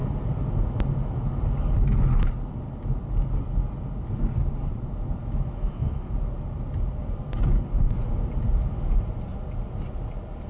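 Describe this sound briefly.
Car cabin road noise picked up by a dashcam: a steady low rumble of tyres and engine as the car drives and slows.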